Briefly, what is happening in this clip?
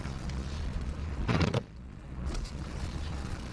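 Mountain bike rolling fast downhill over grass: tyre rumble and wind rushing over the camera microphone.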